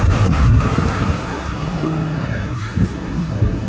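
Wind buffeting a phone microphone outdoors: an uneven low rumble with a few heavier gusts about half a second in. Faint voices sound in the background.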